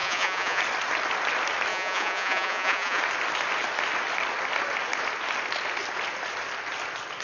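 Audience applauding, a dense patter of many hands clapping that starts all at once and tapers off near the end.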